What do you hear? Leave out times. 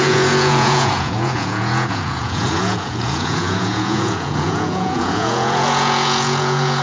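Mud-racing pickup truck engine at full throttle.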